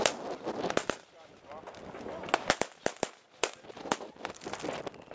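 Firecrackers and fireworks going off, a dozen or so sharp bangs at irregular intervals, some in quick pairs, with a light crackle after a few of them.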